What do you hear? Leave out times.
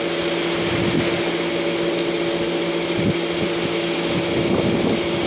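Outdoor ambience by a creek.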